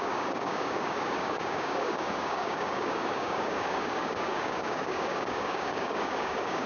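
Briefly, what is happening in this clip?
Heavy rain together with a rain-swollen, muddy stream rushing over a small rocky cascade.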